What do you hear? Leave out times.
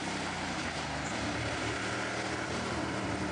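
Formula 5000 open-wheel race cars' V8 engines at racing speed, several cars passing one after another. Their engine notes rise as they accelerate and step through the gears and fall away as each car goes by.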